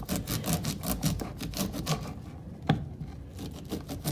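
A kitchen knife scraping down a raw corn cob on a wooden cutting board, shaving off the kernels in quick repeated strokes, about four a second. The strokes pause briefly past the two-second mark, with one sharper click near three seconds.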